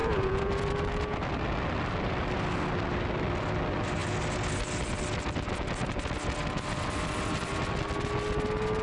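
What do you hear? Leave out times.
Sport motorcycle engine at high revs on a racetrack, heard from onboard.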